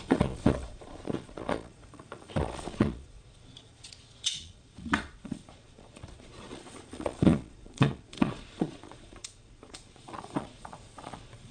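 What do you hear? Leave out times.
A cardboard box being unpacked by hand.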